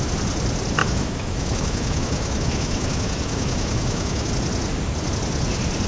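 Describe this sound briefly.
A singing insect stridulating.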